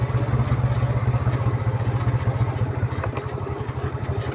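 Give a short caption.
Yamaha Vega R underbone motorbike's small single-cylinder four-stroke engine running under way, with wind and road noise.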